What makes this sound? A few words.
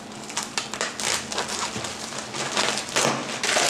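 plastic wrap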